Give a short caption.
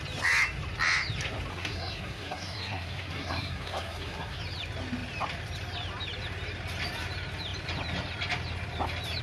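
Chicks peeping over and over in short, high, falling cheeps while the flock feeds.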